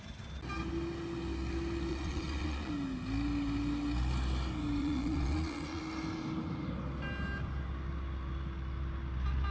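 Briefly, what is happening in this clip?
Diesel engine noise.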